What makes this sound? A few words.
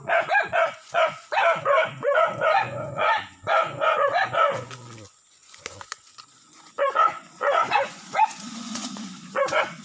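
dog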